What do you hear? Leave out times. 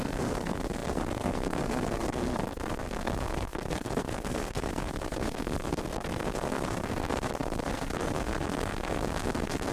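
Wind rushing over the microphone of a moving motorcycle, with the KTM Duke 200's single-cylinder engine running steadily underneath at road speed.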